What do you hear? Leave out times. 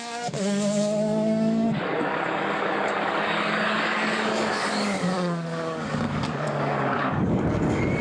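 Turbocharged four-cylinder rally cars, among them a Peugeot 208 T16 and a Mini, driven flat out in several short passes. The engines rev hard, and their pitch climbs and drops again and again through gear changes and lifts.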